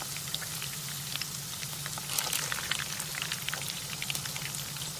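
Batter-coated chicken strips deep-frying in hot oil: a steady sizzle with many small scattered crackles and pops.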